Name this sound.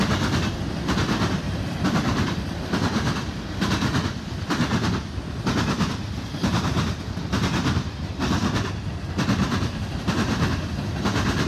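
freight train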